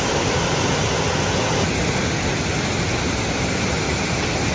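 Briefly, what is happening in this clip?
Steady, even rush of water, like water pouring at a dam.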